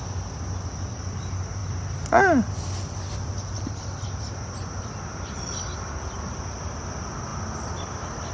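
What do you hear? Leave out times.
Crickets trilling in a steady, high-pitched drone.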